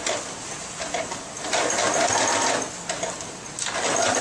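Sewing machine stitching in two short spurts with a pause between, as fabric is fed through to gather it into pleats.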